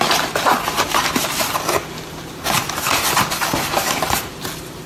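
A satin ribbon being slid off a cardboard bakery box and the box being handled: soft rustling and scattered light taps, the sharpest about three seconds in.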